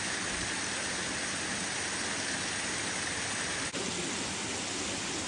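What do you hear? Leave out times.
Steady rushing of water flowing through the stone channels and ponds of a trout farm.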